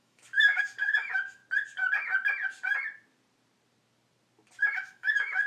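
Cockatiel chattering to its reflection in a mirror: a run of short, quick notes lasting about three seconds, a pause, then a shorter run near the end.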